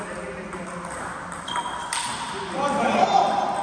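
Table tennis ball being hit back and forth in a doubles rally: sharp ticks off paddles and table, about two a second. A person's voice rises over it near the end and is the loudest sound.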